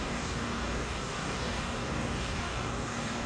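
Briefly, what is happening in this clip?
Steady machine-shop din from an automated CNC lathe and the surrounding machines running, with a faint steady hum.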